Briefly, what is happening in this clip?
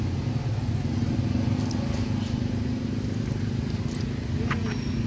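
A motor running steadily: a low rumble with a constant hum, with a few faint clicks over it.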